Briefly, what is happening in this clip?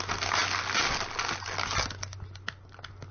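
Plastic biscuit packet being torn open and crinkled by hand.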